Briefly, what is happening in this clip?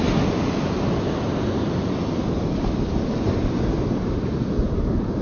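Steady rush of ocean surf breaking on a sandy beach, with wind buffeting the microphone.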